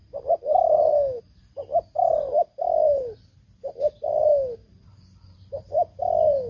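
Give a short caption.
Spotted doves cooing over and over in deep, repeated phrases, with short pauses between runs. Faint high chirps of small birds sound above them.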